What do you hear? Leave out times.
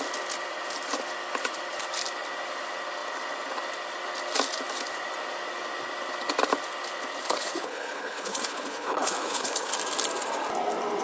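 A kitchen knife cutting through a pan of fudge brownies, the crisp crackly top giving short crackles and clicks, with parchment paper rustling.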